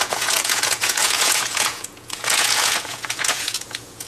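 Plastic packaging crinkling and rustling as it is handled and pulled open, with irregular crackles and a louder flurry about halfway through.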